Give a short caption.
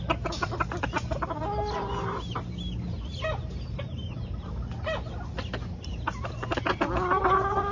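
Chickens clucking and calling.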